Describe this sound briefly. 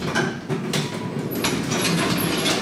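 The sliding doors of a 1967 Flohr-Otis traction elevator opening on arrival at the top floor.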